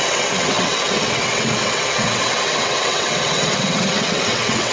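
Electric hand mixer running steadily, its twin beaters whipping eggs in a plastic bowl into a thick, pale foam for cake batter.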